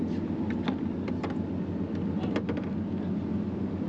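Steady low rumble of a fishing boat's engine under way. A few sharp clicks and knocks come from a plastic cooler being opened and handled.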